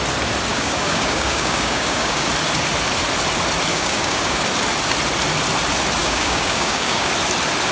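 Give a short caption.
Steady, unbroken rush of falling water: a dense, even hiss that does not change through the whole stretch.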